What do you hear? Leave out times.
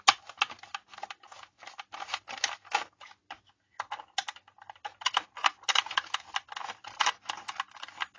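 A screwdriver backing long screws out of the plastic housing of an old Philips hand mixer: dense runs of rapid small clicks and scrapes, broken by a few short pauses.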